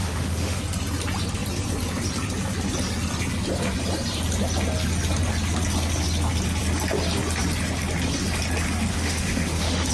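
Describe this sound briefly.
Thin streams of water falling and splashing into a koi pond, a steady trickling splash.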